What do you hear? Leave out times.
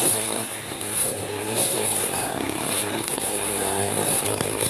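Backpack two-stroke brush cutter running with a metal blade through tough grass, its engine speed rising and falling as it cuts. There are a few sharp clicks.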